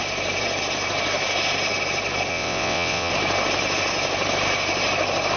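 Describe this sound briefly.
Mil Mi-2 helicopter hovering low with a steady whine from its twin turboshaft engines over the thrum of the main rotor.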